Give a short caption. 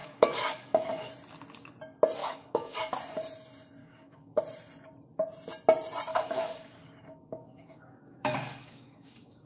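Wooden spatula knocking and scraping against a nonstick pan and a steel kadai as sugar syrup is scraped out and stirred into roasted flour. The knocks come irregularly, a dozen or so, several leaving a short metallic ring.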